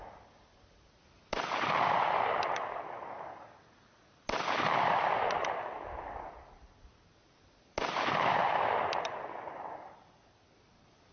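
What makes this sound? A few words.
revolver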